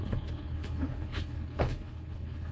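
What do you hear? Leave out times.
Work truck's engine running steadily at idle.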